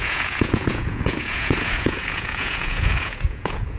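Aerial fireworks display: about seven sharp bangs of shells bursting at uneven intervals over a steady hiss that fades about three seconds in.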